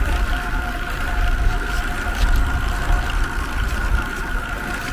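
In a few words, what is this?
wind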